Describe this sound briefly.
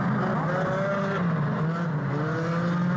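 A pack of small hatchback banger-racing cars racing together, several engines revving at once, their pitches rising and falling as they overlap.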